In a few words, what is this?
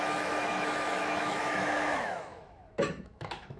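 hair dryer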